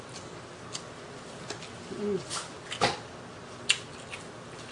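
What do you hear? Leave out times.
Close-miked chewing of crispy fried chicken: wet mouth clicks and small crunches at irregular moments.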